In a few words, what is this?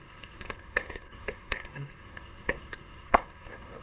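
plastic container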